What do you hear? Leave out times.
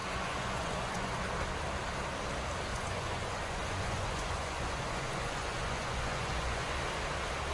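Steady rain falling in a city street, with a low rumble of traffic underneath.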